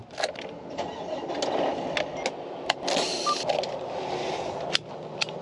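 Semi truck air brakes hissing in a short burst about two and a half seconds in as the yellow parking-brake valve on the dash is worked, over the steady running of the truck. A few sharp clicks.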